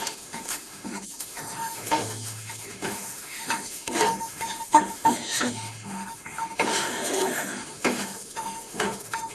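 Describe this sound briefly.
Wooden spatula stirring and scraping cashews and raisins around a nonstick kadai in hot oil and ghee.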